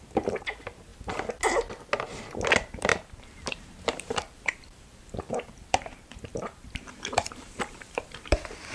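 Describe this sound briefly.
Close-miked mouth sounds of drinking tapioca bubble tea through a wide straw and chewing the tapioca pearls: a steady stream of quick, wet clicks and smacks.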